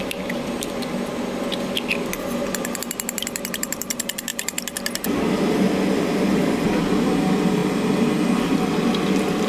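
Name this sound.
spatula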